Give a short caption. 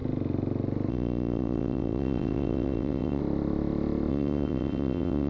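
KTM RC 390's single-cylinder engine through a full Akrapovic exhaust system, ridden on the road.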